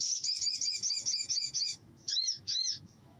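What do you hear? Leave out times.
Male olive-backed sunbird singing.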